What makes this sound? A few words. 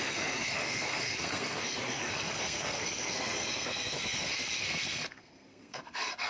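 angle grinder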